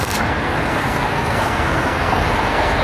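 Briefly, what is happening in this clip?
Busy city road traffic.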